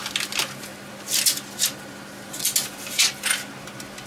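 A handful of short, sharp clicks and rustles as hands handle and peel apart slices of processed burger cheese. A faint steady low hum runs underneath.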